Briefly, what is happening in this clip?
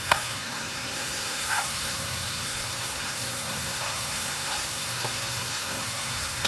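Ground beef sizzling as it fries in a hot pan without oil.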